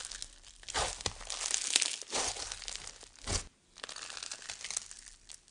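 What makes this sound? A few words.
slime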